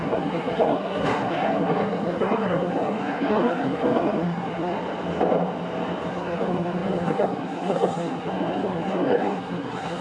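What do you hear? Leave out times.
Running noise of a Kintetsu Ise-Shima Liner electric express train heard from inside, just behind the driver's cab: a steady rumble of wheels on rail, broken by irregular knocks from the track.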